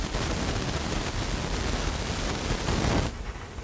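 Chalk scratching across a paper easel pad in drawing strokes, a dry, even hiss that swells briefly and stops a little after three seconds in.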